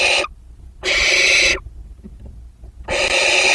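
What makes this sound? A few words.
barn owl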